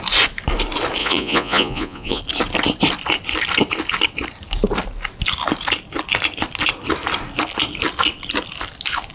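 Close-miked chewing of a mouthful of fufu and palm nut soup: a dense run of quick, wet mouth clicks and smacks.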